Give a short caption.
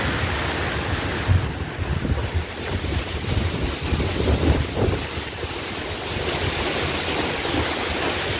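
Torrential rain falling steadily, with gusty wind buffeting the microphone in a low rumble that rises and falls.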